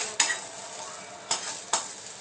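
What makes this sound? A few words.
frying pan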